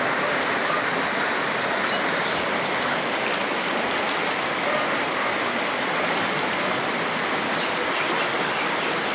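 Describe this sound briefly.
Fast-flowing floodwater of a swollen river rushing past in a steady, even wash of water noise.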